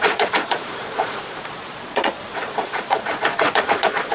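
Rapid, irregular plastic clicking and rattling as an Airfix OO-gauge Great Western Prairie tank model locomotive is nudged along the track by hand after stalling, with one louder click about two seconds in.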